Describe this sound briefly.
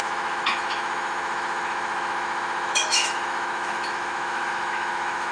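A plastic instant-noodle packet crinkling as the noodles are shaken out into a pan.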